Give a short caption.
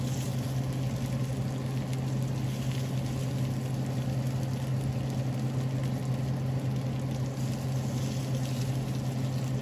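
Marinated pork slices sizzling on a hot cast-iron grill pan, with scattered light clicks of a fork against the pan as the pieces are lifted off. A steady low hum runs underneath.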